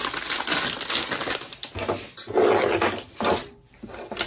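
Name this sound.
vacuum cleaner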